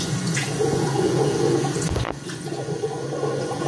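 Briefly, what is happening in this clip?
A Scottish kitten meowing loudly in protest at being bathed: high, falling-pitch meows in short runs with long gaps between, over a tap running into a sink and water splashing on fur and hands.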